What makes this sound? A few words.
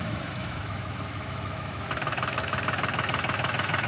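tractor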